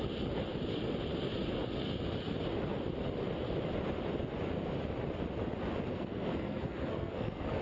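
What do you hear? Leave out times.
Rushing wind on a bicycle-mounted camera's microphone during a fast road descent, around 35–40 mph: a steady, loud, low rumble.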